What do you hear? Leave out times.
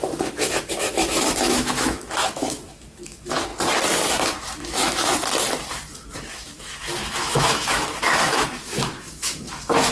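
Heavy taped kraft paper and a plastic liner being torn and peeled back by hand, rustling and crinkling in irregular bursts.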